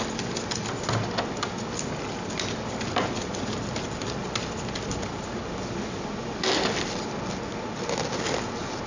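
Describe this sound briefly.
Small clicks and light taps of a hex screwdriver driving screws into the plastic back cover of a Dell XPS 18 tablet, with hands handling the case.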